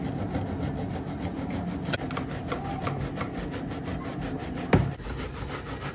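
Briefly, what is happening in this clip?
Zucchini being grated on a flat stainless-steel hand grater over a glass bowl.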